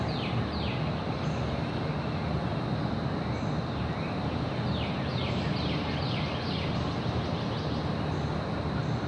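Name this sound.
outdoor ambience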